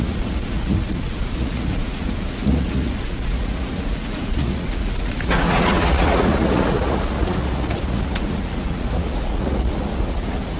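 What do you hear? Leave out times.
Thunderstorm.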